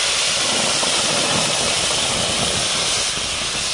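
Wet spice paste of tomato, onion, dried chilli, garlic and ginger hitting hot mustard oil in a karahi: a loud, steady sizzling and spattering. It eases slightly about three seconds in as stirring begins.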